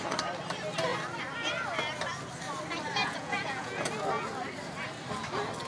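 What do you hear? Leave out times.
Market chatter: several people talking close by, over a background hubbub of voices.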